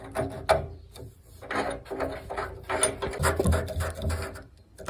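Irregular clicks and knocks of a hand turning the plastic head of a thermostatic radiator valve to open it.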